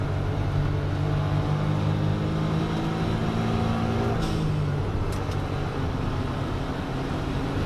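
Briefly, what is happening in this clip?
Suzuki Cappuccino's turbocharged three-cylinder engine heard from inside the cabin, pulling under full acceleration along a straight with its pitch climbing.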